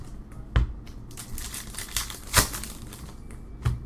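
Foil wrapper of a Topps Star Wars Chrome trading card pack crinkling as it is handled and opened by hand, with a few sharp crackles, the loudest about two and a half seconds in.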